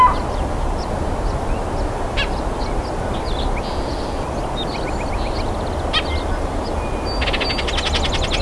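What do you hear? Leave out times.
An icterid songbird calling: scattered short notes.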